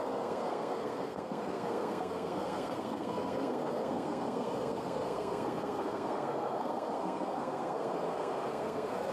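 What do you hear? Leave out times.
Freight train of covered goods wagons rolling past on the near track at steady speed: a continuous loud noise of steel wheels running on the rails.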